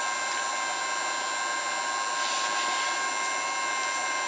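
Handheld heat gun running steadily, its fan blowing a rush of air with a few thin, steady high whining tones over it.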